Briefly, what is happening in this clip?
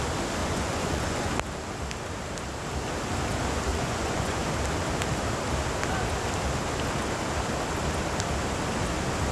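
Heavy rain and rushing floodwater making a steady hiss.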